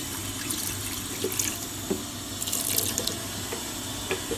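Water poured into a metal pressure-cooker pot, splashing over mutton, onions and tomatoes. The splashing is heaviest at the start, with a second louder splash a little past two seconds in.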